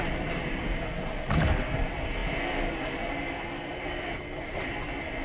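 Motorcycle engine running steadily while riding along a bumpy dirt lane, with one sharp thump about one and a half seconds in.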